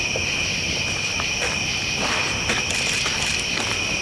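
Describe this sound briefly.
Crickets singing in a steady, shrill night chorus.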